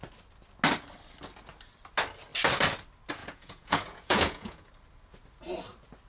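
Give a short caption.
A run of sharp clinks and clatters of hard objects being handled and set down, about eight in all.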